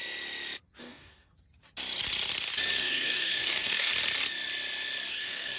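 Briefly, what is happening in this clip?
Power drill with a concrete bit boring into a concrete pad. It starts with a string of short trigger bursts.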